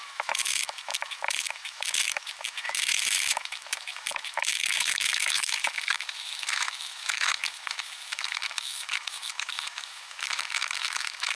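Drawing tool scratching on paper in many quick short strokes, thickest about four to six seconds in, then a steadier scratching as a crayon colours in a letter.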